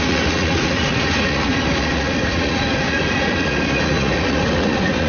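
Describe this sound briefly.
Freight cars of a mixed freight train rolling through a level crossing: a steady, loud rumble and clatter of steel wheels on rail.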